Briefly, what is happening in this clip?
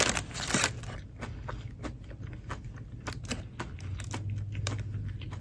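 Close-up crunching and chewing of a breaded fried jalapeño bite.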